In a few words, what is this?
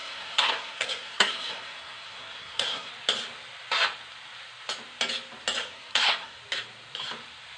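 wok stir-frying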